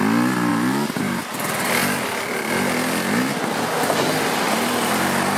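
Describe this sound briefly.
Enduro dirt bike engines revving hard over and over, the pitch rising and falling quickly as the throttle is blipped and released on steep rocky climbs.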